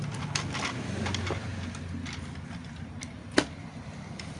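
Light clicks and taps of the plastic toy excavator and its circuit board being handled and set down on a wooden table, with one sharper click about three and a half seconds in and another near the end, over a faint low hum.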